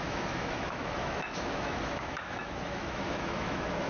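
Steady, loud hiss of a working restaurant kitchen, with a handful of sharp clicks and knocks from utensils and equipment being handled between about one and two and a half seconds in.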